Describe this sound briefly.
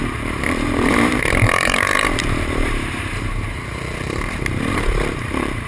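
Dirt bike engine revving up and down as it is ridden along rough trail, its pitch rising and falling with each burst of throttle, with rattling and rushing noise on a helmet-mounted microphone.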